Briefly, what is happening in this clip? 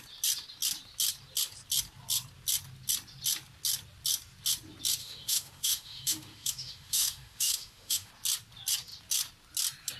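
Ratchet wrench clicking as a bolt on the engine is turned.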